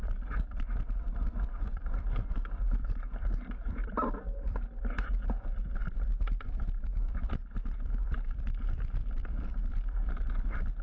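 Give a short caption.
Wind buffeting the helmet or handlebar camera's microphone and the Trek Remedy 9 mountain bike rattling and knocking over a rocky forest trail at speed, with many sharp knocks from bumps and stones.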